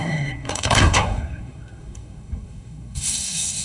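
Microwave oven running with a steady low hum. A short beep sounds at the start, a sharp clunk comes about a second in, and a hiss rises near the end.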